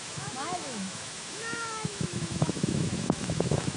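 Two drawn-out, meow-like calls: a short one that rises and falls, then a longer one that slowly falls in pitch. A single sharp click follows near the end, over low murmuring.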